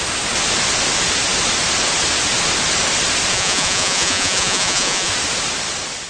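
Steady hiss of TV static (white noise), used as a title transition; it fades out near the end.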